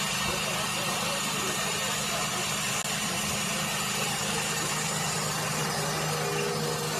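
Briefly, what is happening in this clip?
Steady murmur of a large outdoor crowd over a constant low hum.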